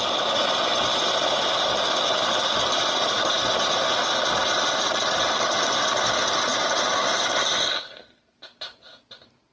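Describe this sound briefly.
Oster PrimaLatte II espresso machine frothing cold milk: the pump runs and steam hisses steadily as frothed milk spurts from the spout into a glass mug.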